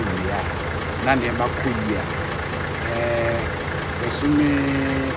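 A man's voice making drawn-out hesitation sounds, with pauses between them, over a steady low rumble.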